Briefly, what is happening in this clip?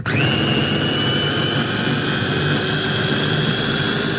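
Electric food chopper's motor chopping tomatoes, potatoes and sausage to a pulp.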